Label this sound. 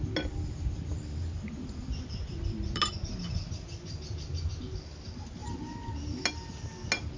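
cutlery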